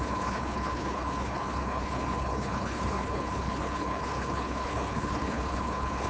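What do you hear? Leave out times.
Payne PH13 heat pump outdoor unit running in heat mode with a steady hum and whine.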